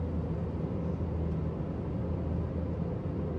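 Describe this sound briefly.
Cabin noise of an Airbus A320-232 in flight: the steady drone of its IAE V2500 turbofan engines over a constant rush of air, with a low hum and no change in pitch or level.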